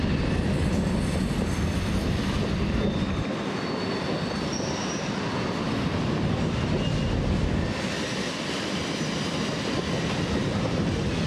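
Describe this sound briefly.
Freight cars of two trains rolling past each other: a steady rumble and rattle of wheels on rail, with thin high-pitched wheel squeal coming and going as the cars take the curves and switches.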